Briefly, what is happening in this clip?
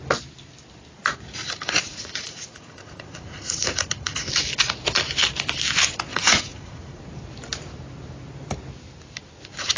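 Glossy slime being pulled and peeled out of plastic cases by hand: short spells of sticky crackling and squishing.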